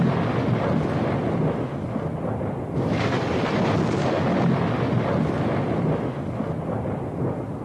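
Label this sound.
ambient noise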